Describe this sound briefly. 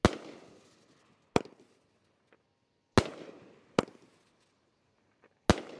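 A 25-shot 500-gram consumer firework cake.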